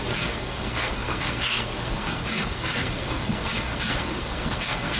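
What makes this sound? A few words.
pencil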